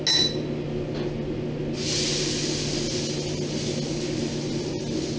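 Last slice of French toast sizzling in a hot frying pan: a steady high hiss that starts suddenly about one and a half seconds in, after a light metal clink at the start, with another clink near the end.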